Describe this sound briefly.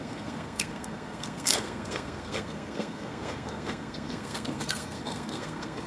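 A person chewing potato chips, soft scattered crunches.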